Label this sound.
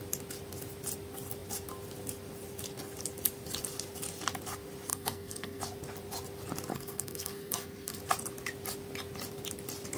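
slime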